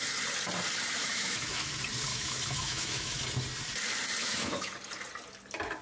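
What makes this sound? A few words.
water tap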